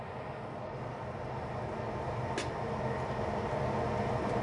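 Steady stovetop cooking noise from a pan of bacon, onion, peppers and diced tomatoes, growing gradually louder, with a single sharp click about two and a half seconds in.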